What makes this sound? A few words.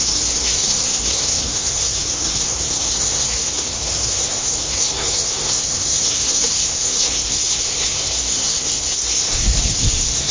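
frying oil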